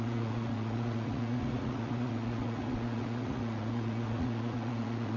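Room tone: a steady low hum with an even hiss, unchanging throughout.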